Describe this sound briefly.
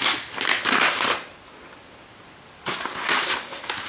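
A paper envelope being torn open and handled by hand.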